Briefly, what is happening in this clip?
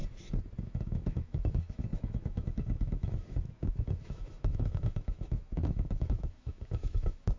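Fingers tapping and scratching rapidly on an inflated play ball held close to the microphone.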